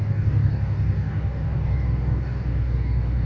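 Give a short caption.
Cat 3406E diesel of a Freightliner FLD120 semi running at low speed as the truck creeps forward, a steady low rumble heard from inside the cab.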